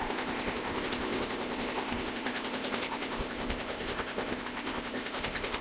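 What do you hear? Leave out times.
Train running sounds: the working of the Brockenbahn's narrow-gauge steam train climbing up the Brocken, mixed with H0 model trains running over the layout's track.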